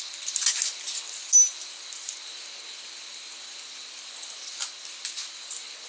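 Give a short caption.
Light metallic clicks and clinks of hand tools and small parts as a carburettor on a Ford flathead V8 intake manifold is worked on.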